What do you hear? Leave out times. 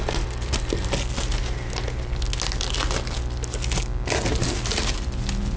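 Plastic shrink-wrap being torn open and peeled off a factory-sealed clamshell VHS case, with irregular crinkling and crackling throughout.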